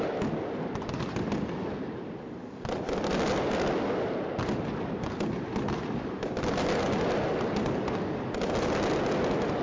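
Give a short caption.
Fireworks display: a dense, continuous barrage of bangs and crackling.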